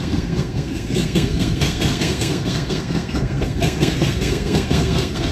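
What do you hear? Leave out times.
Freight train cars rolling past, steel wheels rumbling and clacking steadily over the rails.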